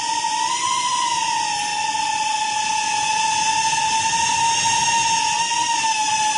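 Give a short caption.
Small quadcopter drone's electric motors and propellers whining steadily.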